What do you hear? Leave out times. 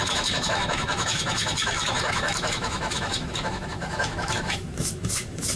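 Scratch-off lottery ticket scraped with a flat metal tool: a few short scrapes and taps.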